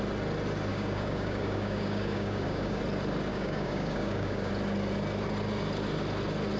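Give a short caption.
Craftsman T130 riding lawn mower's engine running at a steady speed while mowing, with the deck engaged and cutting dry grass. A constant, even drone with no change in speed.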